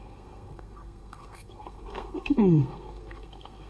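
A person chewing a mouthful of fried noodles, faint and soft, with a short hummed 'mmm' falling in pitch about two and a half seconds in.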